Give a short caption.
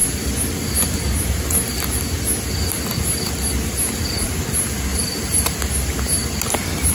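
Night insects, most likely crickets, chirping steadily in evenly repeating pulses at two high pitches. Scattered faint clicks.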